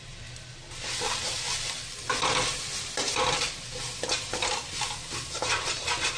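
Chopped onions frying in oil with spice powders, stirred with a spatula: sizzling with repeated scraping strokes of the spatula against the pan and a few sharp clicks, starting about a second in and loudest a little after two seconds in.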